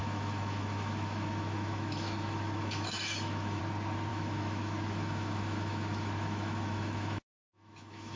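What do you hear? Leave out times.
Metal spoon knocking and scraping against a steel wok as sliced onions frying in oil are stirred, a few separate strikes over a steady low hum.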